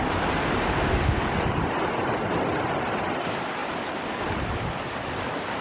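Sea waves washing and breaking against the boulders of a rock breakwater: a steady rush of surf, with wind rumbling on the microphone.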